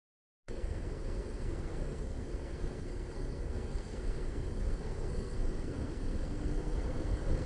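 Suzuki GS500E parallel-twin motorcycle running at road speed, heard through a helmet camera as a steady low rumble of engine and wind on the microphone. It cuts in abruptly under a second in and cuts off just before the end.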